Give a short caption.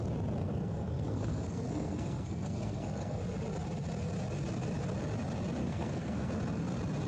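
F-35B's F135 jet engine and shaft-driven lift fan running loud and steady in a vertical hover.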